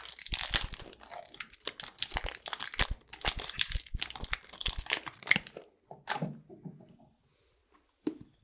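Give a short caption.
Chocolate bar wrapper being crinkled and torn open close to the microphone.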